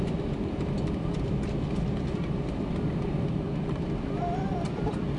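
Steady engine noise inside the cabin of a jet airliner, its underwing turbofan engines running at taxi power as it rolls and turns onto the runway.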